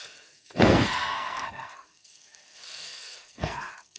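Cardboard mystery box being handled and pulled open: a sudden knock about a second in followed by about a second of rustling, then softer knocks near the end.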